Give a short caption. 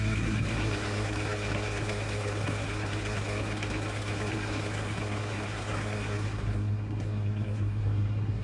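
Massey Ferguson 3085 tractor's diesel engine running steadily while it pulls a SIP Spider rotary tedder through cut grass.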